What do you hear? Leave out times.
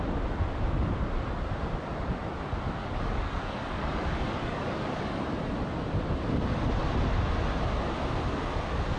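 Small surf breaking and washing up a sandy beach.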